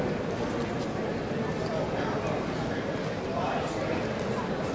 OWI Mall Sound Open Area
The ambient sound of a mall that has an open sky area